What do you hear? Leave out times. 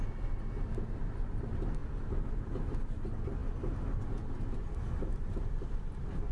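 Heavy truck's diesel engine running with a steady low rumble as it hauls a loaded lowboy trailer at slow speed.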